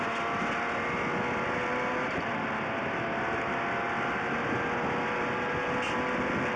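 BMW E30 M3's four-cylinder rally engine running at steady high revs, heard from inside the cabin, with a quick upshift into sixth gear about two seconds in.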